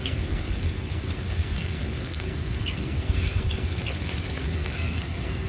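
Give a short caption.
Outdoor ambience: a steady wind rumble on the microphone.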